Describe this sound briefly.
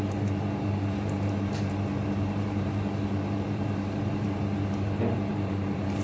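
A steady low electrical hum.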